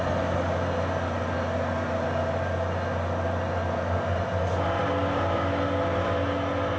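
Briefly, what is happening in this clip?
Diesel train locomotive running with a steady low engine drone.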